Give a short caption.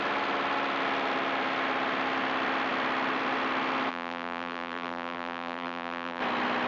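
Model airplane's motor and propeller running steadily in flight, heard up close from on board, a steady buzzing drone whose pitch sags slightly.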